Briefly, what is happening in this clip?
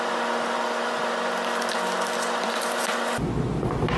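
A cardboard product box and its plastic wrap being handled on a tabletop: a few sharp light ticks and taps, with a seal peeled off the box, over a steady background hum.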